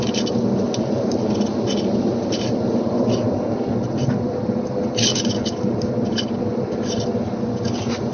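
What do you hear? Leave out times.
Scattered light metallic clinks and taps as a marker, a small steel rule and a curved steel bracket are handled on a steel plate, over a steady low hum.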